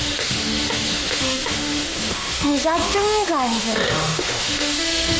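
Stir-frying in a wok: shredded vegetables sizzle in hot oil while a spatula scrapes and clicks against the pan.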